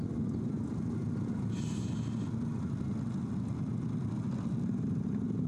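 Motorcycle engines running steadily at low speed in a slow-moving line of motorbikes, with a brief hiss about two seconds in.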